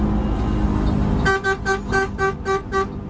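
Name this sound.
horn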